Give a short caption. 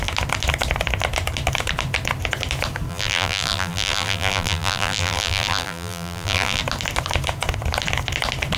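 Continuous fast typing on a Lofree Edge gasket-mounted, low-profile mechanical keyboard with Kailh POM 2.0 switches and stock PBT keycaps: a dense run of keystrokes, broken by a few short pauses.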